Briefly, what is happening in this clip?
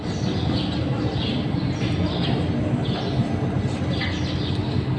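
Small birds chirping in short repeated bursts over a steady low hum.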